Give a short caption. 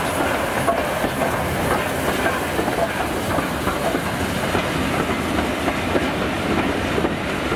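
Passenger train hauled by the Peppercorn A1 steam locomotive 60163 Tornado passing close by. Its coaches roll past with a steady clatter of wheels on the rails.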